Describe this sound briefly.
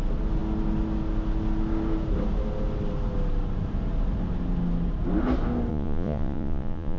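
2015 BMW F80 M3's twin-turbo inline-six with a straight-piped M Performance exhaust (secondary cat delete) under way, its engine note holding and changing pitch with throttle and speed. A few short sharp cracks stand out.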